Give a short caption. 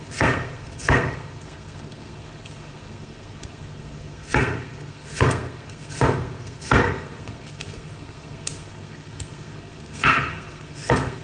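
Large kitchen knife chopping thick slices of raw potato into sticks on a round wooden chopping board: sharp knocks of the blade striking the board.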